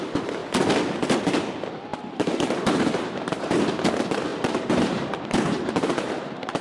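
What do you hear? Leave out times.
Fireworks and firecrackers going off at close range, a continuous rapid crackle of many bangs and pops overlapping one another.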